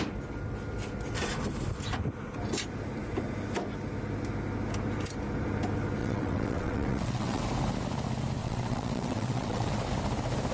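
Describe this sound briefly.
Kamov Ka-52 attack helicopter's turboshaft engines and coaxial rotors running, a steady drone with a constant pitched tone, the sound changing abruptly several times between cut-together shots.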